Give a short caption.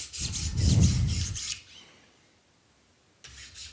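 Coarse 200-grit diamond stones of a Wicked Edge guided sharpener rasping along a knife edge in quick repeated strokes.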